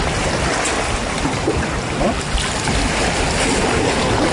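Sea water washing against the rocks of a breakwater: a steady rush of surf.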